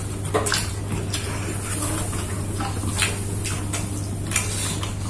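Eating sounds at a meal: a scatter of faint, irregular clicks and light taps from dishes and food being handled, about one every half-second to second, over a steady low hum.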